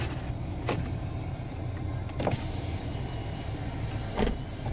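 Car running, heard from inside the cabin: a steady low rumble with four sharp knocks, the loudest about four seconds in.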